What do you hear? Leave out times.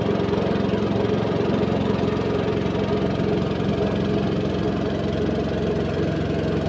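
Small boat engine running steadily, heard from aboard the moving boat.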